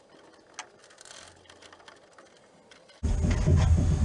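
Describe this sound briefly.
Mostly near silence with faint scattered clicks.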